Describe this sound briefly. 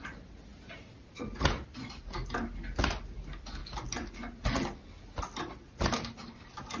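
Female European goldfinch in a small wire cage: faint, irregular light clicks and taps as it hops between perches and bars.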